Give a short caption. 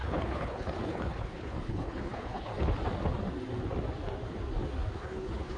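Wind buffeting the microphone over the rushing water of a ship's churning wake: a steady noise with a gusty deep rumble.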